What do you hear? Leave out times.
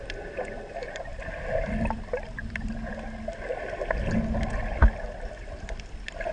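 Muffled water heard underwater: gurgling and sloshing, with a few sharp knocks.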